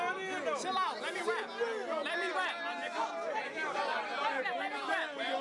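Many voices talking and calling out over one another: loud crowd chatter.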